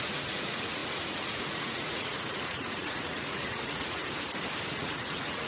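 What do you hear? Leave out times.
Muddy floodwater from an overflowing river rushing through a town street in a steady, even rush of water.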